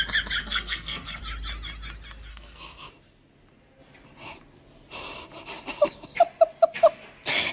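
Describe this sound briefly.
People laughing.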